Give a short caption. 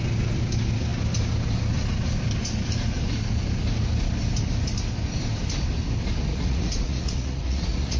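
Freight train wagons passing close by: wheels clicking over the rail joints in a rapid, uneven clatter over a steady rolling rumble.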